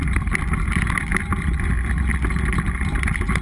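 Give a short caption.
Mountain bike riding over a dry, rocky dirt trail: a steady low wind rumble on the microphone, tyre noise from the dirt and stones, and constant small rattling clicks from the bike.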